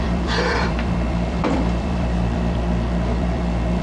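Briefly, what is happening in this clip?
Steady electrical hum and hiss of an old videotape recording.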